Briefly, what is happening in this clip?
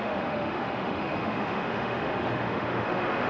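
Jet engines of a twin-engine business jet on final approach, heard as a steady rushing noise with a faint high whine.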